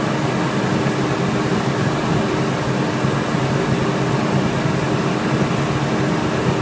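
Steady low hum of a stationary car idling, with its ventilation fan running, heard inside the cabin.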